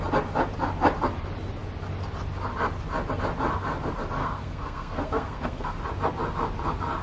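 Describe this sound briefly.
Graphite pencil sketching on drawing paper: faint, quick scratching strokes in short runs.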